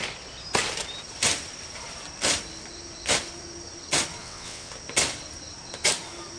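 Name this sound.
chopping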